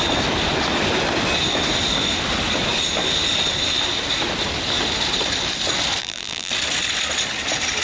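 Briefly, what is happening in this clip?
Loaded freight hopper cars rolling past close by, their wheels clattering over the rail joints.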